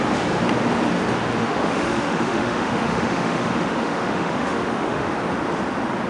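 Steady, loud rushing noise with no distinct knocks, steps or voices in it.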